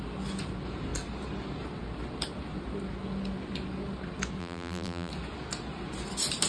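Scattered light clicks of a person eating from a plastic thali tray with a plastic spoon, with a short crinkle of aluminium foil near the end as a roti is pulled from its foil wrap.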